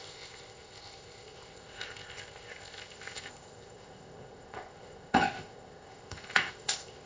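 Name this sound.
pouring water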